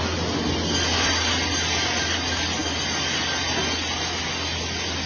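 Industrial band saw cutting lengthwise through a thick softwood beam: a steady, loud sawing noise over the low hum of the saw's machinery.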